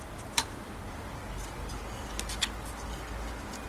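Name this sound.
table saw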